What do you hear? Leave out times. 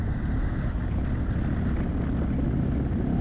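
Junior dragster's single-cylinder engine running at low speed, heard close up from on board the car, with its pitch shifting as the throttle changes.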